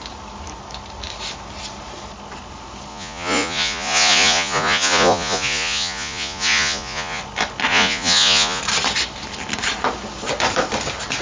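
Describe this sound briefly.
Packaging being torn open and crinkled by hand, in about six crackly bursts with quieter pauses between them.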